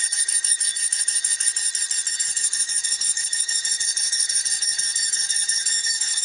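Timken-type lubricant tester screeching as its test bearing rubs on the spinning wheel in the oil bath under dead-weight load: a steady, loud, high-pitched squeal with a fine rapid flutter. The squeal is metal rubbing on metal as the oil film breaks down under load.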